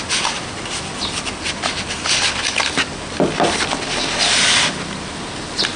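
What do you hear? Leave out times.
A paper pop-up card being handled.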